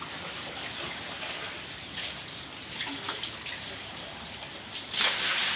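Dairy cows feeding on fresh-cut grass at a trough: quiet crunching and rustling of the grass, with a louder, longer rustle about five seconds in.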